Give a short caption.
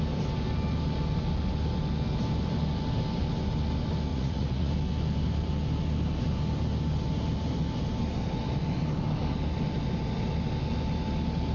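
Small propeller airplane's engine droning steadily in flight, heard from inside the cabin, with a steady high whine over the low drone.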